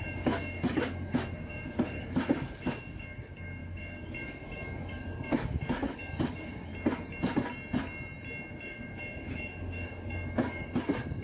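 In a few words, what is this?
passenger train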